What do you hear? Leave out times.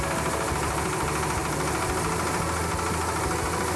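Jiang Fa single-cylinder diesel engine running steadily, driving a MAKTANI husk-free rice mill under load as it mills paddy into white rice.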